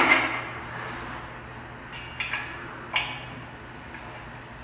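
A few light metal clicks as a loosened metal stay and its hardware are handled against a metal table-leg frame: a sharp clink at the start, then a few faint clicks about halfway through.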